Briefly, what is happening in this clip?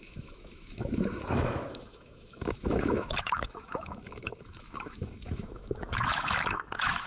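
Sea water sloshing, gurgling and splashing around the camera as it rides in the waves at the surface and dips under, coming in irregular surges.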